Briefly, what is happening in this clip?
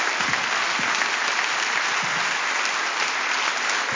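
Concert audience applauding.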